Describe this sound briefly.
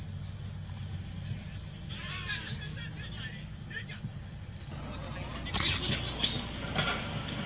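Football training ambience: a steady low rumble with scattered sharp thuds of a ball being kicked, and players' faint calls.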